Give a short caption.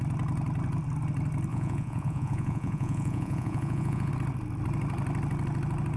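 Motorcycle engine running at a steady, moderate pace while riding down a dirt road.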